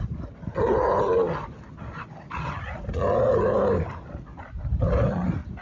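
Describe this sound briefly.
Irish wolfhounds growling in play as they wrestle: a run of rough growls.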